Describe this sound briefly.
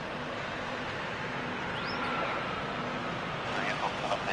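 Steady engine roar throughout.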